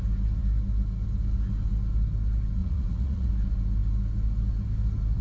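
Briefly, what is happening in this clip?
Toyota Mark II race car's engine heard from inside the cabin.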